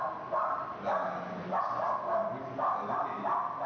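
A man's voice amplified through a public-address system in a reverberant hall, coming in a run of short phrases with the deep bass and treble cut off.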